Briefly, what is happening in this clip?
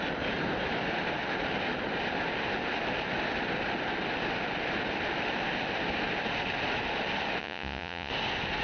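Steady wind and road noise from a moving vehicle, with wind rushing over the microphone.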